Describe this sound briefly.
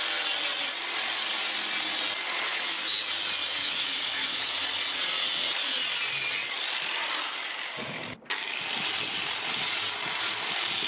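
A power tool's spinning sanding disc abrading the wooden handle scales of a meat cleaver: a loud, harsh hiss.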